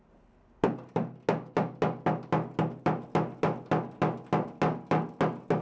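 Hammer beating on the steel floor of a VW Type 2 bus battery tray, knocking loose rusted metal and old filler. After about a second of quiet, it strikes in a steady run of sharp blows, about three a second.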